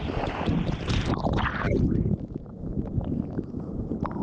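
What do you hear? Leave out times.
Ocean wave water rushing and splashing around a water-level camera during a bodyboard ride, with wind buffeting the microphone.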